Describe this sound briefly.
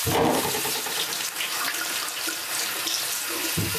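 Kitchen tap running into a stainless steel sink, the stream splashing over hands as they rub and rinse something under it. There are a few brief thuds along the way.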